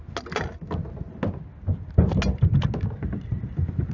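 Irregular sharp clicks and knocks, about a dozen, over a low rumbling noise.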